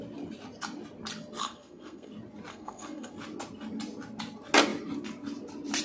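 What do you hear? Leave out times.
Close-up chewing and wet mouth-smacking sounds of someone eating noodles and samosa, a rapid run of small clicks.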